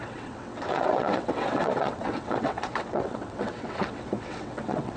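Hand work on a car during an oil change: a scraping rustle about a second in, then a run of light knocks and clicks, the sharpest near the middle.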